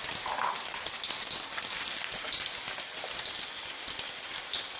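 Batter-coated stuffed green chilli (mirchi bajji) deep-frying in hot oil in a steel kadai: a dense sizzle full of fine crackles, easing a little before it stops abruptly near the end.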